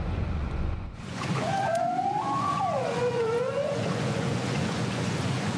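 Humpback whale call over a steady ocean hiss: one long call that rises in pitch, then falls and levels off. About a second in, a low wind rumble gives way to the recording.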